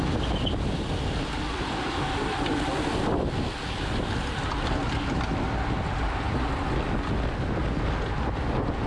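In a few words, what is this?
microphone wind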